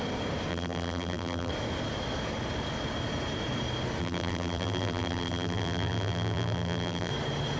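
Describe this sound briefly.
Heavy wrecker's diesel engine running under load while its winch lines pull an overturned garbage truck upright, with a steady high-pitched whine over the engine.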